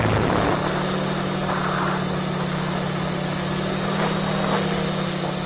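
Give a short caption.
Quadcopter's electric motors and propellers, heard from the camera riding on the drone.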